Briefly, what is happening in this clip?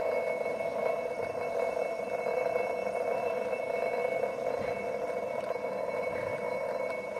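Replica Otto & Langen atmospheric free-piston gas engine running, a steady mechanical whir with thin high ringing tones over it and no firing bang in this stretch: the engine is coasting on its flywheels between power strokes.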